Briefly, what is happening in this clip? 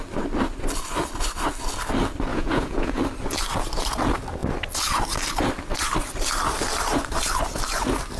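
Freezer frost crunching as it is bitten and chewed close to the microphone, a continuous irregular run of crisp crunches.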